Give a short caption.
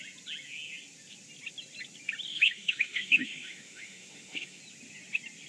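Wild birds chirping and calling in a dawn chorus: many quick, overlapping short notes in bursts, over a faint steady high-pitched hiss.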